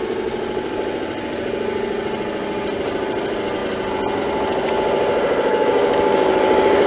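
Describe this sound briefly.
Garden-scale model train rolling past on outdoor track: the diesel locomotive's electric motor and gearing whir and the wheels rattle on the rails.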